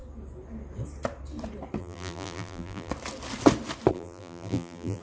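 Plastic packaging and small accessories being handled: scattered clicks and knocks with some crinkling, busiest and loudest around the middle.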